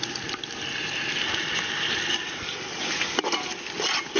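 Spiced onion-tomato masala sizzling in a large metal pot as yogurt is poured in, a steady hiss. In the second half, a metal ladle scrapes and knocks against the pot several times.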